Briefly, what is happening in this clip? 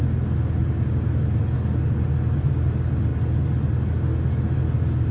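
Boeing 787-9's GEnx-1B turbofan engines running steadily in flight, heard inside the cabin beside the wing as a loud, even low drone.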